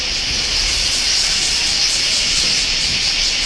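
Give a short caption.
Steady high-pitched insect chorus, with a scattering of small clicks and light water sounds from a basin of water.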